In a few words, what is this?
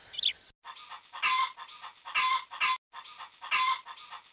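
chicken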